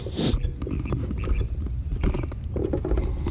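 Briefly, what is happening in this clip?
A largemouth bass on the line flopping and thumping against a boat's carpeted deck while it is grabbed and handled: a string of irregular knocks and rustles over a steady low rumble.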